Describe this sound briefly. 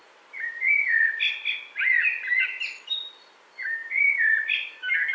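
Male common blackbird singing.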